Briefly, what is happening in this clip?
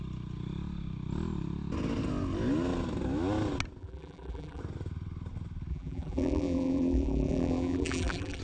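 Enduro dirt bike engine running and being revved up and down while ridden along a trail, with scraping and clattering.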